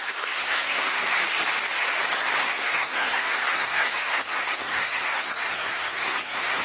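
Audience applauding: a steady mass of clapping from a roomful of listeners at the close of a speech.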